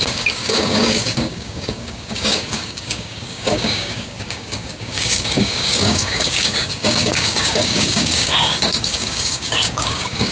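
Gloved hand working thickened epoxy along a plywood seam: soft, scattered squelching, rustling and small clicks, busier in the second half.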